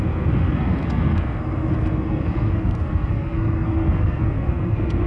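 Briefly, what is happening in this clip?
Boeing 747-400's four jet engines running at taxi power.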